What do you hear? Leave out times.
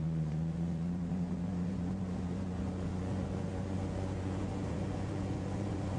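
Nissan 300ZX Z31's V6 engine pulling hard at speed.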